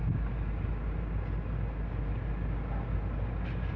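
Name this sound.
rumble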